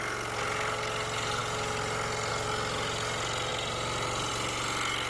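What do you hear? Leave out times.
Scroll saw running steadily, its blade cutting a small basswood blank along a pattern line.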